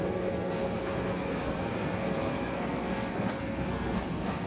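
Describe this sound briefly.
An OSE class 220 (ADtranz DE2000) diesel-electric locomotive pulling a freight train past, its engine droning steadily. After the locomotive has gone by, the tank wagons roll past with the clickety-clack of wheels over rail joints and a faint, thin wheel squeal.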